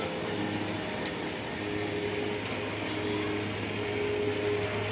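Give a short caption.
Steady city traffic noise rising from the streets below.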